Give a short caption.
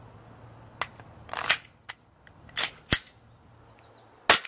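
APS Shark CO2 gas-blowback airsoft pistol firing around twenty sharp shots, one at a time at uneven intervals, with a few quick pairs.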